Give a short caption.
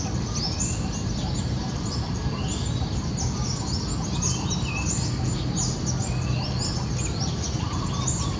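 Outdoor ambience of small birds chirping: many short, high chirps repeating throughout, over steady low background noise and a faint steady high tone.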